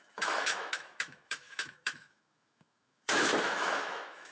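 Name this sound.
gunshot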